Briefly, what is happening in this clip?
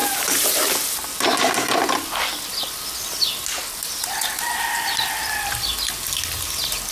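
Shredded cabbage, carrot and pepper frying in a metal pot, stirred with a wooden spoon that clicks and scrapes against the pot.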